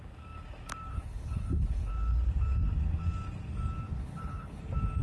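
A vehicle's reversing alarm beeping steadily about twice a second, starting about half a second in, over low rumbling with a sharp click about a second in.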